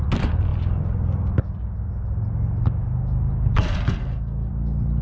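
Soccer balls hitting the goal net right at the net-mounted camera: a swishing impact about half a second in and a louder one about four seconds in. Between them come sharp, distant kicks of a ball, over a steady low rumble.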